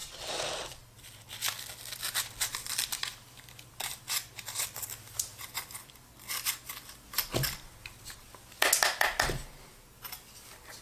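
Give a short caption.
A small kitchen knife cutting and scraping the core, ribs and seeds out of a yellow bell pepper half: a run of crisp, irregular clicks and crunches as the pepper flesh is cut.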